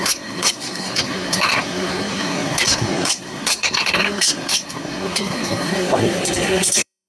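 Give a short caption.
Red-hot steel knife blade being hand-forged on a steel anvil.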